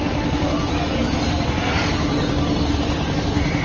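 A steady motor hum holding one constant low tone, over outdoor background noise with faint distant voices.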